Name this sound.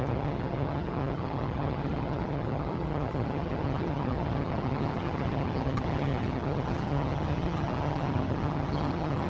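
outdoor rumble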